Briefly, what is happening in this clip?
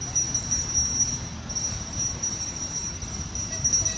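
Level-crossing warning bell ringing steadily with a high metallic ring, broken by a few short pauses, over a low rumble.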